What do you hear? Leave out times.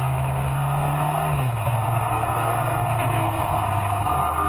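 Mallock Mk8B race car's engine running hard throughout.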